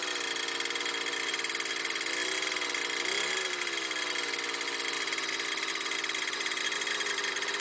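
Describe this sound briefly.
A 49cc two-stroke bicycle engine kit, ported and polished, with an expansion-chamber muffler, running at idle.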